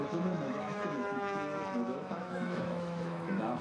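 Two-stroke petrol engine (a 3W) of a large-scale radio-controlled Pitts Special biplane running in flight. Its pitch falls gradually over the first few seconds.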